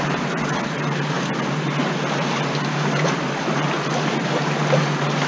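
Water rushing steadily along the hulls of a Corsair F-27 trimaran under sail, with wind hissing on the microphone.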